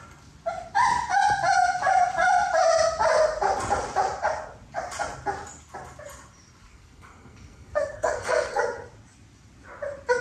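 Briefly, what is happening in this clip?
Three-week-old American Bully puppies yapping and whimpering in quick runs of short, high-pitched cries as they tussle.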